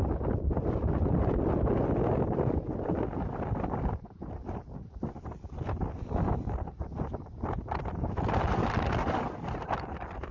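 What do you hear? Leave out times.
Wind buffeting the microphone outdoors.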